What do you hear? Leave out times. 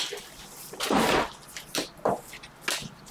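A stack of baseball cards being flipped through by hand, card by card: irregular crisp clicks and snaps of card stock with soft sliding and rubbing between them.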